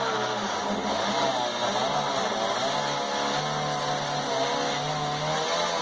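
Chainsaw engine running under load as it cuts through a hot tub shell, its pitch wavering up and down as the chain bites.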